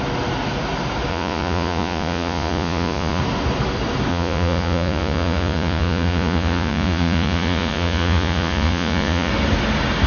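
Class 390 Pendolino electric train pulling out of the station: a steady rumble and hiss that slowly grows louder, with a faint rising whine about four and a half seconds in.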